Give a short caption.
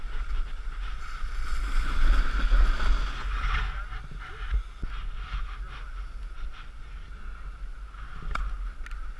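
Snowboard sliding and scraping over packed snow, with wind rumbling on an action camera's microphone.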